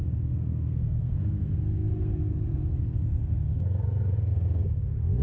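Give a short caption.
Side-by-side UTV engines running at low revs as the rigs crawl up a steep dirt trail.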